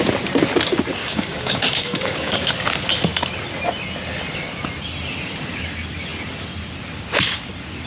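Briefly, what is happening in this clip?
Irregular clicks and knocks from a speedgolfer on the move with clubs.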